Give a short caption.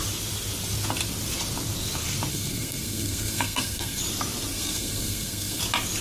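Onion pakoras sizzling steadily in hot mustard oil, with a wooden spatula knocking sharply against the pan several times as the fried pakoras are lifted out.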